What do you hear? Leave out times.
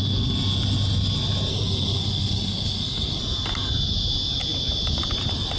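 Steady high-pitched insect chorus droning without a break.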